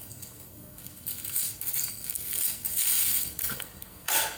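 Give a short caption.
Crisp snaps and crackles from fresh red chilies being worked by hand, their stems picked off. Small clicks come first.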